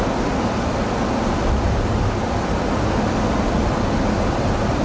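Steady in-cabin driving noise of a Daihatsu Rocky 1.0-litre turbo 4WD rolling on packed snow: a low, even rumble of tyres and engine.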